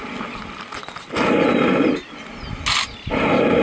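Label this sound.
lion kill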